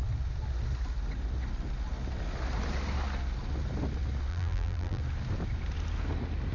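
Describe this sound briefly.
A 4x4 driving on a snow-covered track, heard as heavy wind buffeting on the microphone over a low, steady rumble.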